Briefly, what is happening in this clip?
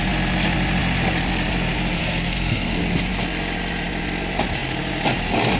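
John Deere 770 compact tractor's three-cylinder diesel running steadily as it plows snow with its loader bucket and rear blade.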